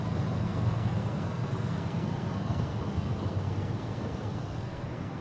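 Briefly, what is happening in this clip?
Steady motor-vehicle noise.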